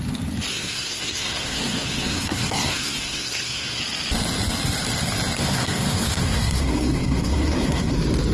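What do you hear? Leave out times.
Trout, onion and mushrooms frying in butter in a small nonstick skillet on a canister backpacking stove: a faint, steady sizzle with a few light clicks of tongs against the pan.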